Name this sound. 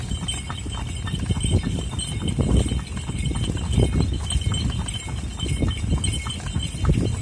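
horse hooves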